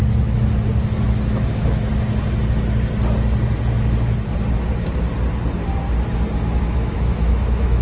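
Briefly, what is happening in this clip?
Steady low hum and rumble inside a railway passenger coach of the SL Hitoyoshi steam train.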